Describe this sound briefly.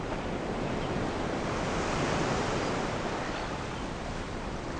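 Ocean surf.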